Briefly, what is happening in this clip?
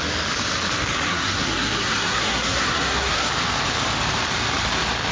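Steady rain falling on a city street, with car traffic passing on the wet road.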